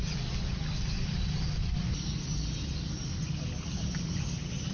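Outdoor ambience: a steady low rumble, with a thin high steady tone coming in about two seconds in.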